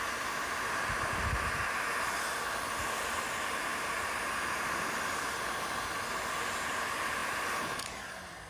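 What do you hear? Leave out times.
Electric heat gun blowing steadily on a chainsaw's aluminium crankcase, heating the crank bearing pocket so the press-fit bearing will tap out.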